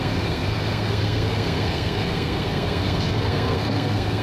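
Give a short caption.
Sydney Trains S set double-deck electric train running, heard from inside the carriage: a steady low hum and rumble with a few brief clicks scattered through it.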